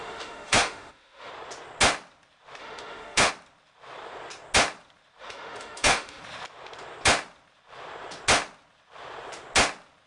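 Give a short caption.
Phoenix Arms HP22A .22 LR pistol firing.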